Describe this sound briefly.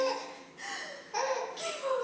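Five-month-old baby laughing out loud in a run of belly laughs and high squeals.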